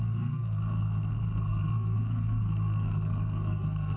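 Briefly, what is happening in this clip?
Motorcycle engine running steadily under way on a dirt track.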